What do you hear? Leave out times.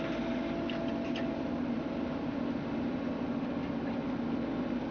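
Compact excavator digging soil: its diesel engine runs steadily under a hydraulic whine that wavers as the boom and bucket move.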